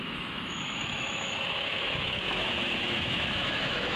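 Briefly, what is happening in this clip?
Flatbed tow truck carrying a car driving past.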